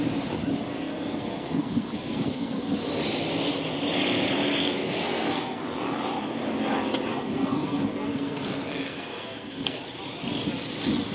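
Several BriSCA Formula 1 stock cars' V8 engines racing around an oval at once, a steady, continuous engine drone.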